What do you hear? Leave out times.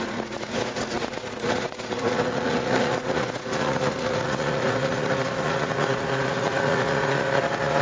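Car engine heard from inside the cabin.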